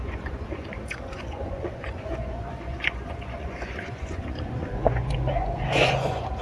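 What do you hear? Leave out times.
Close-miked eating of crispy fried sepat fish by hand: scattered small crackles and clicks as fingers pick at the fish.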